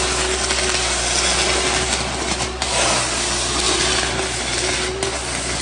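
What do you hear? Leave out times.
Stick-welding arc burning 7018 electrodes at about 800 amps.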